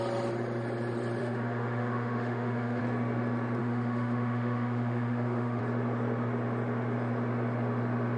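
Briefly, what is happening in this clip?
Metal lathe running steadily, its motor and gearing making a constant hum.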